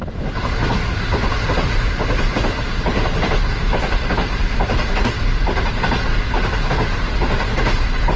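Train wheels clattering over rail joints in a steady clickety-clack as the train rolls along, over a continuous rumble.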